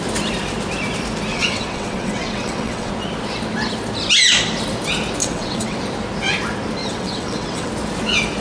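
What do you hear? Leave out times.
Rose-ringed parakeets screeching in short, sharp squawks.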